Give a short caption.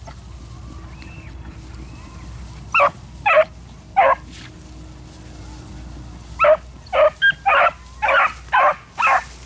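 Rabbit-hunting beagles baying.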